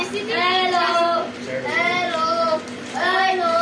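A child singing a tune in long held notes, a few phrases in a row.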